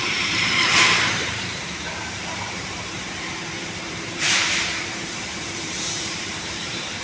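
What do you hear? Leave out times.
Construction-site and street ambience.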